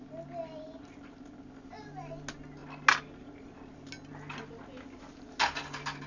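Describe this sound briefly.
A knife working raw wild boar meat on a glass tabletop, with three sharp clinks of the blade against the glass and the stainless steel bowls.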